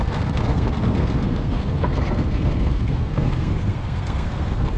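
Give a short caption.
Dirt bike engine running while being ridden, with wind buffeting the helmet-mounted microphone.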